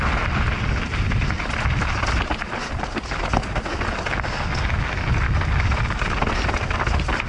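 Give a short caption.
Mountain bike ride down a dirt trail at speed: a steady rush of wind on the microphone mixed with tyre noise from the ground.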